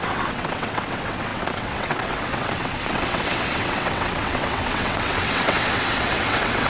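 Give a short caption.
Steady rain falling, a continuous hiss with many individual drops ticking close by.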